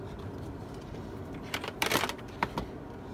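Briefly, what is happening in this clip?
Scattered clicks and taps from hands handling small hardware.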